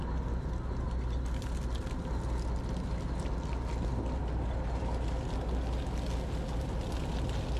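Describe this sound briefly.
A boat engine running steadily with a deep, even drone.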